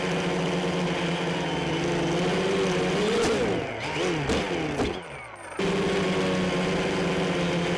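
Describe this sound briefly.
Quadcopter's brushless motors and propellers humming steadily in flight, the pitch wavering slightly with throttle.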